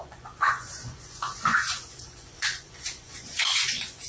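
A person eating cooked oyster close to the microphone: a series of short, quiet, wet chewing sounds, with light clicks and rustles from handling the oyster shells.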